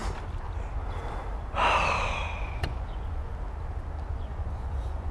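A man's long exasperated sigh about two seconds in, a breathy exhale, at a bass that has just come off the line. A short sharp click follows just after it.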